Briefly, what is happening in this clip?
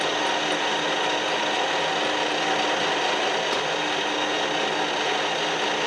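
Metal lathe running under power, a boring bar taking a cut inside the bore of a rebrazed gear blank.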